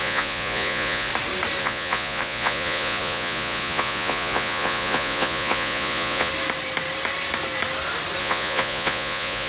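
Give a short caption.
Hand chisel chipping at a block of ice.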